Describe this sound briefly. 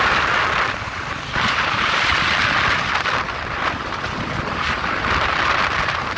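Motorboat underway on a lake: a steady rush of water and wind noise.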